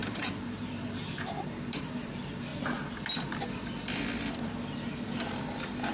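Victor UX-Z11WMD MiniDisc drive mechanism making faint clicks as it tries to read a disc, with a sharper click about one and a half seconds in, then clicking as it ejects near the end. The drive fails to read the disc.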